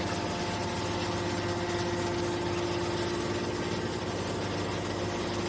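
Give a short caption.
Hydraulic scrap metal baler's power unit, an electric motor driving the hydraulic pump, running with a steady hum while the ejector cylinder pushes a compressed bale out of the chamber.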